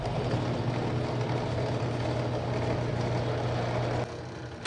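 Lotus 350 W (1/2 HP) benchtop drill press motor switched on and running with a steady, even hum, quiet and smooth. The hum stops abruptly about four seconds in when it is switched off, and a short click follows.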